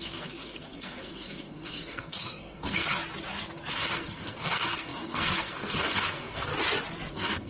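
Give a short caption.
Cut napa cabbage leaves being tossed by hand with coarse salt in a stainless steel bowl: crisp rustling and crackling, in spells.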